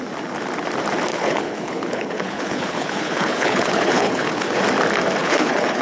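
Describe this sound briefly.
Rain falling hard in a thunderstorm: a steady hiss with many sharp ticks of individual drops.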